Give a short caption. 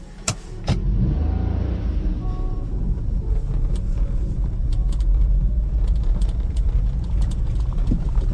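A couple of sharp clicks as the seat belt is pulled across and buckled.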